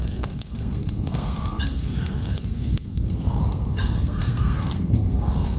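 A freshly lit heap of dry grass and pine needles burning hard, with a steady low rumble and a scatter of sharp crackles near the start. Short higher-pitched calls come every second or so over the fire.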